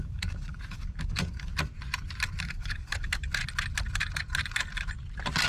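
Rapid metallic clicking and rattling as a low-voltage transformer and its wires are pulled loose from a tangle of wiring and flexible metal conduit, over a steady low hum. The handling gets louder near the end.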